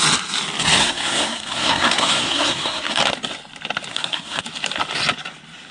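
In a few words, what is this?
plastic bag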